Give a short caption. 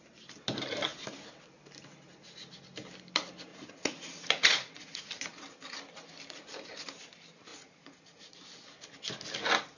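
Paper and cardstock being handled on a tabletop: irregular rustles and scrapes with several sharp clicks.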